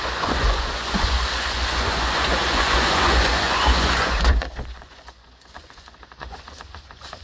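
A canoe hull being dragged over dead marsh grass, scraping and hissing steadily for about five seconds. It then stops, leaving only light rustles and clicks.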